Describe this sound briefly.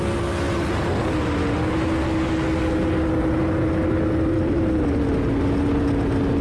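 Drag-racing jet boat engine running loud through the pass.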